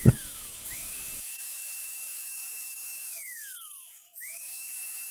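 Two short knocks, then a DeWalt angle grinder with a cutoff wheel spinning up to a steady high whine and winding down, twice.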